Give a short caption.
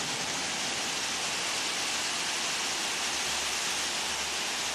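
Trains in a railway cutting. First a red DB regional multiple unit runs past with high-pitched, flickering wheel squeal over a low hum.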